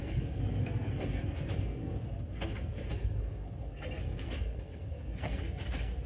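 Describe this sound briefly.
Train wheels clacking over rail joints, with the steady low rumble of a moving railway carriage.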